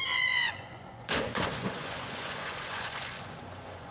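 Two swimmers jumping off a wooden diving tower into a lake: a short yell as they leap, then two splashes a third of a second apart just over a second in, and the water spray settling for about two seconds.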